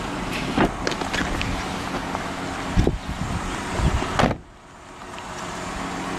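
A few small clicks and a thump, then the front door of a 2012 Dodge Grand Caravan minivan shut with one sharp, loud slam about two-thirds of the way through.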